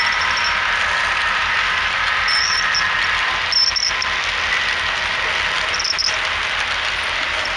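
HO scale model freight cars rolling along the track: a steady whirring rattle of the small wheels on the rails, broken by a few short high-pitched chirps.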